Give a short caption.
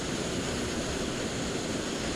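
Steady rushing outdoor background noise.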